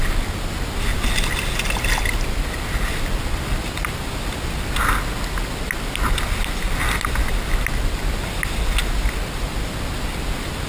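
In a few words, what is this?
water splashing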